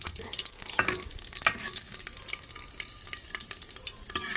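Whole spices (cumin, ajwain, fenugreek and coriander) sizzling in hot oil in an aluminium pot: the tempering, or tadka, stage. They are being stirred, with scraping and short clinks against the pot.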